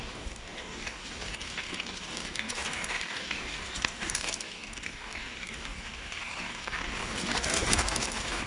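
Mountain bike rolling fast down a dry dirt trail: tyres crunching and crackling over loose dirt and small stones, with the bike rattling and wind noise, growing louder over the last couple of seconds.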